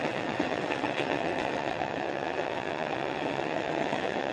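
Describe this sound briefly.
Enclosed autorack freight cars rolling past: a steady rattling rumble of steel wheels on rail.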